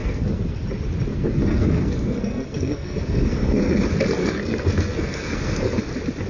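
Wind rumbling on the microphone over water lapping and slapping against a small boat's hull, with a few sharp knocks in the second half.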